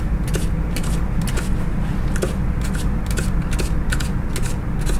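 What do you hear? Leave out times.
Tip of a long kitchen knife making rapid, evenly spaced cuts through a folded thin white strip on a wooden cutting board.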